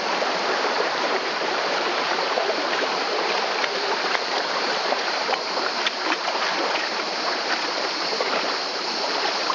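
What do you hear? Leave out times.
Shallow stream rushing steadily over rocks.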